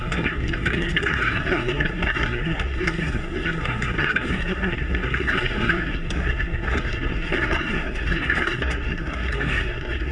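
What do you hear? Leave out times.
Ford Raptor prerunner driving on a desert dirt track, heard from a camera mounted on the truck: its engine runs steadily under continuous road and wind noise.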